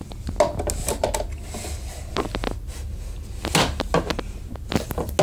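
Small toys being handled in a wooden dollhouse: scattered light clicks and knocks, the sharpest about three and a half seconds in.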